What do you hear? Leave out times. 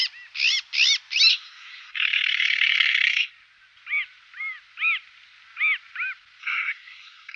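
Magpie calling.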